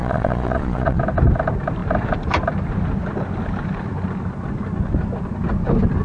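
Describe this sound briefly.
Steady low rumble of a boat under way, engine and water noise.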